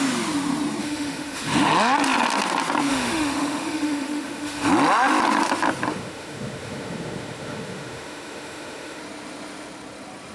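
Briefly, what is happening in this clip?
Lamborghini Huracán's 5.2-litre V10 revved while parked.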